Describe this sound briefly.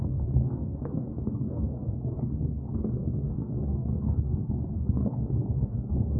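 Muffled underwater noise picked up by a camera held underwater while snorkeling: a steady, low rushing of moving water against the housing.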